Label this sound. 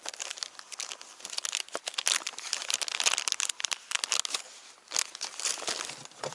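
plastic packaging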